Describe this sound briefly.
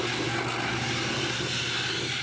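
Jet wood lathe humming steadily while a hand-held turning tool scrapes and cuts the inside of a spinning wooden vase blank as it is hollowed: a dry, rasping scrape.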